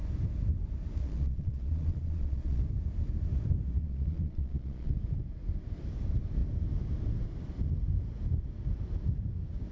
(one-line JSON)
{"title": "Dürnstein, Österreich - Leaving the Quay", "date": "2013-05-03 10:40:00", "description": "Dürnstein, the ship's about to leave the quay & resume its course on the Danube", "latitude": "48.40", "longitude": "15.52", "altitude": "194", "timezone": "Europe/Vienna"}